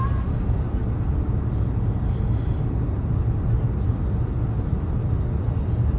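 Steady low rumble of a high-speed train running at speed, heard inside the passenger car.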